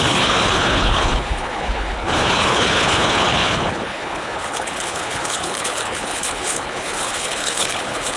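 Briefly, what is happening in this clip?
Long breaths blown into a smouldering tinder bundle of birch bark and dry leaves to coax the ember into flame.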